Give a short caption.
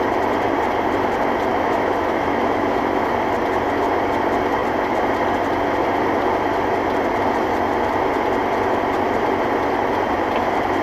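Steady road and engine noise inside a moving car's cabin, an even rumble with a faint constant hum.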